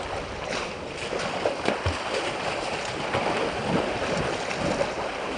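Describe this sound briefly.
Water sloshing and splashing as African elephants bathe in a waterhole, one rolling on its side in the shallows, with now and then a sharper splash.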